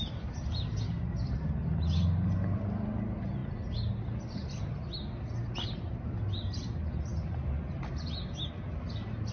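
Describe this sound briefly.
Small birds chirping and twittering in quick, repeated short calls, over a steady low rumble.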